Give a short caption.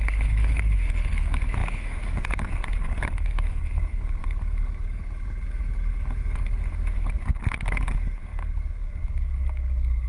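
Motorcycle riding at speed, heard through a bike-mounted action camera.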